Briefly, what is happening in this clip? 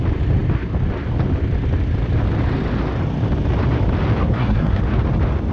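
Go-kart engine running hard at racing speed with wind buffeting the onboard microphone, a steady loud noise throughout.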